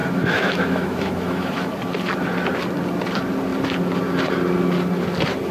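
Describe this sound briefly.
Footsteps of a person walking on a path.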